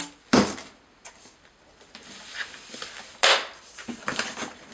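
A cardboard shipping box being handled and opened. There are two sharp knocks, about half a second in and about three and a half seconds in, with faint rustling and scraping of cardboard between them.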